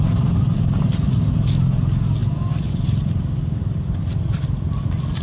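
Low engine rumble of a motor vehicle, fading steadily as it moves away, with faint scratches and rustles of dry leaves close by.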